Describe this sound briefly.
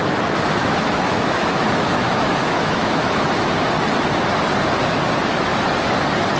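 Creek water rushing steadily, a constant even flow without breaks.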